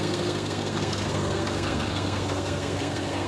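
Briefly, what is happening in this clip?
VST Shakti MT 270 Viraat tractor's diesel engine running steadily while driving a multi-crop thresher threshing wheat, an even noise laid over the engine's hum.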